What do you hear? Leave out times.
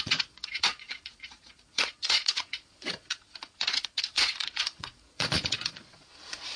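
Hard plastic toy parts clicking and clattering as DX Zyuohger cube robot pieces are handled, turned and snapped onto a larger robot toy, in irregular bursts with short pauses.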